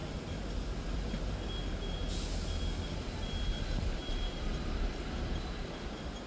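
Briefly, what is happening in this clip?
Hong Kong double-decker tram running along its tracks, heard on board as a steady low rumble.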